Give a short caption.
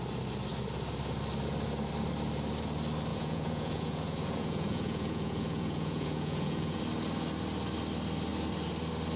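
Single-engine light aircraft's piston engine and propeller running at takeoff power, heard from inside the cabin.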